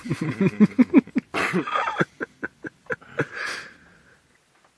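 A person laughing in a run of short voiced pulses that thin out, ending in a breathy inhale about four seconds in.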